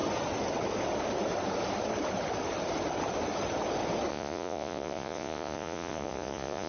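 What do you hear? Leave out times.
Fast water rushing steadily down a narrow concrete-edged irrigation channel.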